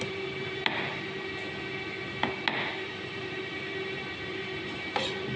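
Irregular sharp knocks and clicks from hand work on a kitchen counter, a few near the start, two around two and a half seconds in and a cluster near the end. They sound over the steady hum of commercial kitchen exhaust ventilation.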